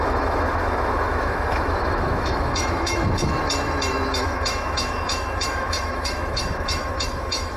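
Railroad grade-crossing bell ringing in steady even strikes, about two and a half a second, heard from about two and a half seconds in while the crossing gates rise after the train has gone by. Under it, the low rumble of the departing Amtrak Downeaster train.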